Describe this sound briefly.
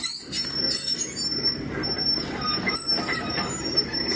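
Hitachi 20-tonne tracked excavator working on a slope, its diesel engine running steadily under load. The steel tracks give high squeals and frequent knocks as it crawls.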